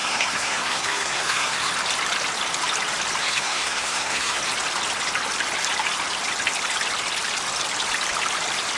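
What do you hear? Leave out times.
Creek water trickling steadily, with small drips and plips scattered through it.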